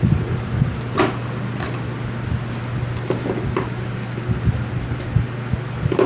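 Light handling clicks and knocks on a workbench as a small transformer is set down and a soldering iron is lifted from its stand. A steady low hum runs underneath.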